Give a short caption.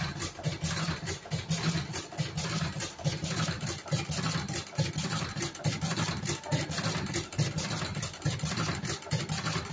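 Electric thick-cigarette filling machine with a revolving tube feeder running steadily: a constant motor hum under a fast, even clatter of repeated strokes as it fills tubes with tobacco.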